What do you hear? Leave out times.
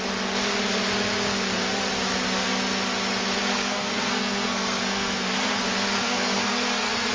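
Electric motors and propellers of a hexacopter drone, heard from the camera rig it carries, giving a steady, loud buzz.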